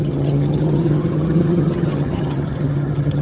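Cargo van's engine heard from inside the cab while driving slowly, its hum rising gently as it pulls ahead over a low road rumble, then fading back a little past halfway.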